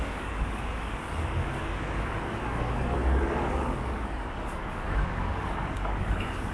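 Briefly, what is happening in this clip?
Steady city street traffic noise with a deep rumble underneath.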